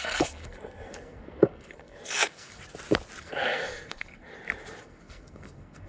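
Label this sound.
leaves crunching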